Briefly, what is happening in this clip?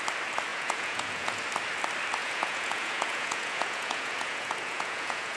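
Audience applauding in a large hall.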